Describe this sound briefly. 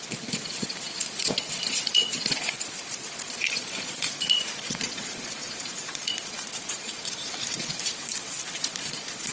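Guinea pigs chewing and tugging at fresh salad greens: faint, irregular crunching and nibbling with many small clicks and ticks, a few sharper ones now and then.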